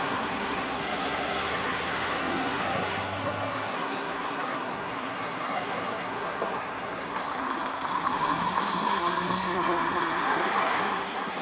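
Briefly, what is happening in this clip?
Town-centre road traffic. First, a Volvo single-decker bus's diesel engine runs and shifts in pitch as the bus moves off.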